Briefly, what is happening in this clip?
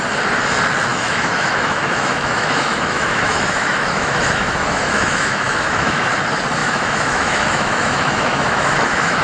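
Volvo A25D articulated dump truck driving on a gravel quarry haul road: a steady diesel engine drone mixed with tyre and gravel noise, holding an even level with no breaks.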